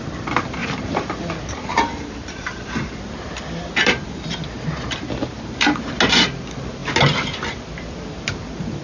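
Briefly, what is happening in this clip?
Light clicks and knocks at irregular intervals, about a dozen, as of objects being handled and set down.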